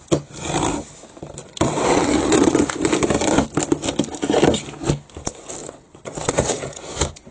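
Cardboard shipping box being opened by hand: packing tape tearing and cardboard flaps rustling and scraping, with scattered clicks and knocks.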